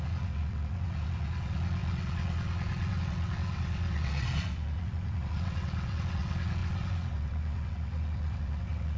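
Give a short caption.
Komatsu PC60-5 excavator's freshly rebuilt diesel engine running steadily.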